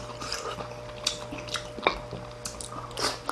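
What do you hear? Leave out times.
Close-up eating sounds: two people biting and chewing braised pork back ribs and kimchi, with irregular wet smacks and short clicks.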